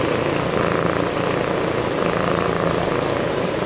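Domestic cat purring softly while being stroked. The purr swells and eases with each breath, about once every second and a half.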